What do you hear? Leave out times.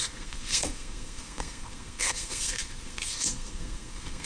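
Board-game cards handled in the hands, a small stack fanned and squared: faint, scattered clicks and rubs of card stock.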